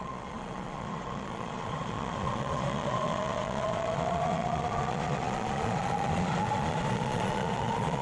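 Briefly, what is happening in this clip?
Taiwan Railways EMU3000 electric multiple unit pulling out of an underground station: the rumble of the cars going past, with a motor whine rising steadily in pitch as the train accelerates.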